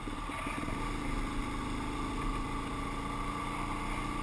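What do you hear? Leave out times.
Suzuki DR-Z400's single-cylinder four-stroke engine running at a steady cruising pace on a gravel road, under a steady rush of wind and road noise.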